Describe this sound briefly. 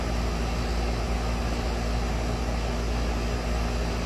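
Outdoor air-conditioner condenser unit running with a steady mechanical hum.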